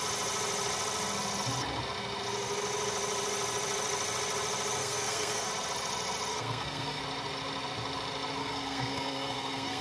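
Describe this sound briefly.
Small metal lathe running, its carbide-insert tool facing a 1/8-scale model brake drum: a steady machine hum made of several even tones over a high cutting hiss, whose character shifts a little a few times as the cut goes on.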